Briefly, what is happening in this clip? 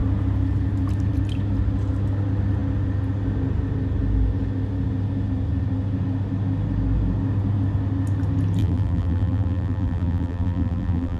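Pottery wheel running with a steady low hum while wet stoneware clay squelches under the hands as it is pressed down and centred on the spinning wheel head.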